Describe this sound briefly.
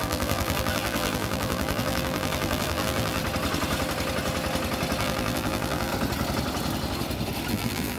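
Single-cylinder diesel engine of a two-wheel hand tractor running steadily under way, with a fast, even beat.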